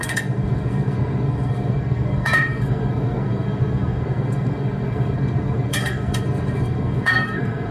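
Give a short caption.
A metal spoon clinking against a stainless steel mixing bowl of lemon juice, four separate ringing clinks with the last the loudest. A steady low hum runs underneath.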